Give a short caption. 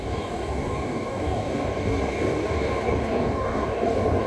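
BART train pulling out of the station.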